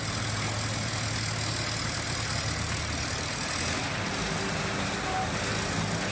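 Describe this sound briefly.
Diesel engine of an asphalt paver running steadily while it lays asphalt.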